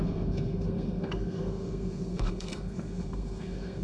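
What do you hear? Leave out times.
Metal clicks and knocks as a portafilter is pushed up into the group head of a La Pavoni Europiccola lever espresso machine and twisted to lock it in place.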